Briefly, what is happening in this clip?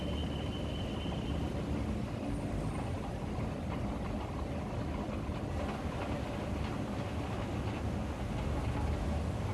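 Steady city traffic and transit noise.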